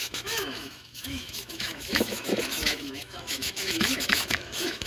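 A multi-sided nail buffer rubbed back and forth across fingernails, a run of short scratchy strokes several a second, with faint murmuring voices in between.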